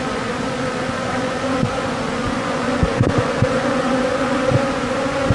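Honeybees buzzing at a crowded hive entrance during their spring cleansing flight: a faint steady hum, with a few short louder buzzes as single bees pass close, the loudest about three seconds in.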